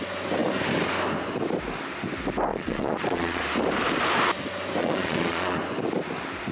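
A car driving past close by on a street, its tyre and engine noise mixed with a steady rush of wind on the microphone. The noise swells and then changes abruptly about halfway through.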